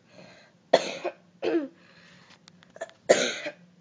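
A person with a cold coughing four times in short, sharp coughs, two close together, then a pause, then two more.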